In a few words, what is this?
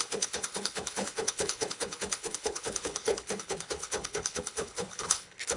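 felting needle tool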